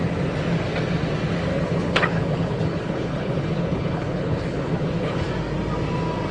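JCB backhoe loader's diesel engine running steadily under load as the backhoe arm reaches out and digs, with a single sharp knock about two seconds in.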